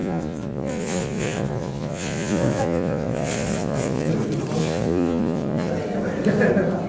people waiting for the concert to begin